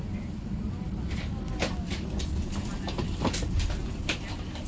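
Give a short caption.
Double-decker tour bus driving along a road, heard from on board: a steady low engine and road rumble, with a couple of brief knocks.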